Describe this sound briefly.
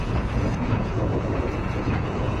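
Steel driving wheels of the steam locomotive D&RGW 491 rolling on the rail, heard close up at the wheels: a steady, dense rolling rumble and rattle with no pauses.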